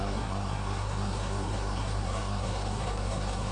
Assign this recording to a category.
Sound effects > Objects / House appliances